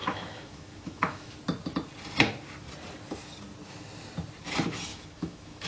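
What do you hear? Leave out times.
Kitchen knife slicing sucuk on a wooden cutting board.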